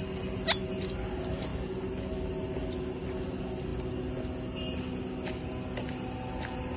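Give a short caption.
Steady, high-pitched insect chorus, with a few faint clicks scattered through it.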